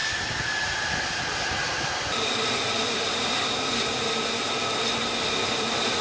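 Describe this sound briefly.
F-35C's Pratt & Whitney F135 jet engine running on the deck with a steady high whine.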